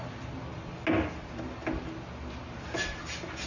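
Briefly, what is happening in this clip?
Pool cue and balls knocking on a pool table.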